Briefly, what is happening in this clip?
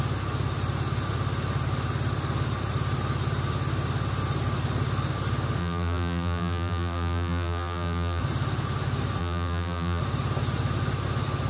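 A 1994 Chevrolet S10 Blazer's 4.3 V6 with CPI spider injection idling steadily through true dual exhaust with Cherry Bomb mufflers. It holds an even idle without cutting out, now that the spider injector has been replaced.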